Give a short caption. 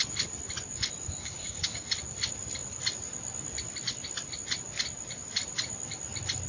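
Steady high-pitched insect drone.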